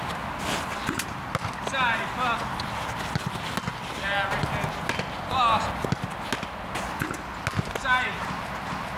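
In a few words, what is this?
football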